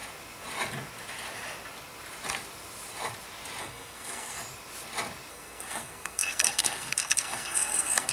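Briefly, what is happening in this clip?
Outer tie rod end being spun by hand onto the threaded inner tie rod: scattered metal clicks and scraping of the threads.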